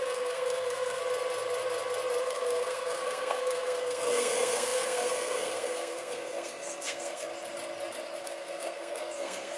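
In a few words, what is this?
lathe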